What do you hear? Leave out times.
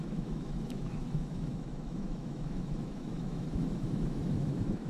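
Suzuki DR 650 single-cylinder motorcycle under way: steady wind rush over the rider's microphone mixed with engine and road noise.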